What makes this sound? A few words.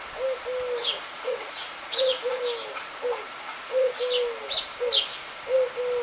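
dove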